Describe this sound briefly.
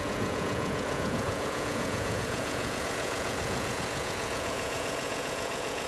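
A 1955 Allis-Chalmers WD-45 Diesel's six-cylinder diesel engine idling steadily, just after a preheated warm start.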